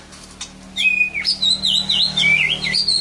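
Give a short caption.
White-rumped shama singing a varied series of whistled, gliding and chattering phrases.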